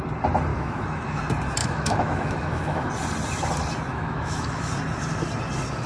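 Spinning reel being cranked, its gears and handle clicking softly as line is wound in, over a steady low rumble.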